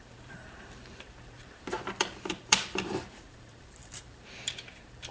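Scattered small metallic clicks and taps as a bolt and flat washer are handled and started by hand into the engine case, over a faint steady hum.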